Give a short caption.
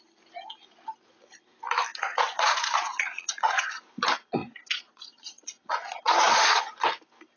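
Close-miked chewing of McDonald's French fries: a run of wet mouth clicks and smacks.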